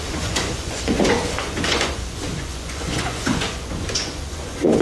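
Irregular knocks and thumps of footsteps and movement on a theatre stage floor, with one louder thump about five seconds in.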